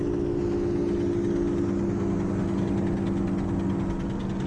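Small boat outboard motor running steadily at low speed, with an even, unchanging hum.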